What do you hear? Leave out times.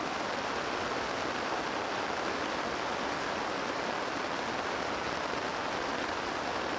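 Heavy rain falling steadily: a dense, even hiss that does not let up.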